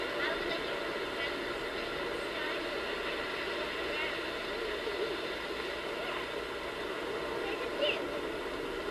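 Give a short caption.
Steady rush of wind and surf on a camcorder microphone at the beach, with a few faint, brief voices or calls now and then.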